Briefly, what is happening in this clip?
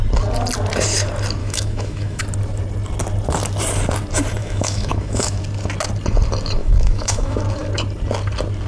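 Close-miked chewing and crunching of crisp fried street snacks: chatpatey and panipuri shells.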